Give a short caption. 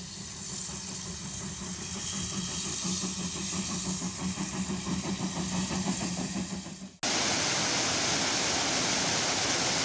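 Steam locomotive chuffing as it approaches.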